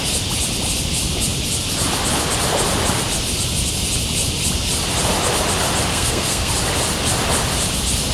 榕堤, Tamsui Dist., New Taipei City - On the river bank
On the river bank, Upcoming typhoon, Cicadas cry, Sound tide, Aircraft flying through
Zoom H2n MS+XY
7 August 2015, ~18:00